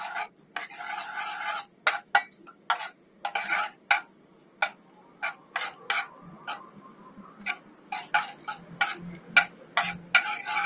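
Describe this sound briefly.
Metal spatula scraping and clicking against a frying pan as minced garlic is stirred in hot oil: many short scrapes.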